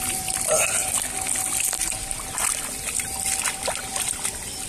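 Shallow paddy water sloshing and splashing as hands work the mud around a bamboo fish trap, with scattered small sharp splashes and clicks. A thin steady tone runs underneath and stops about four seconds in.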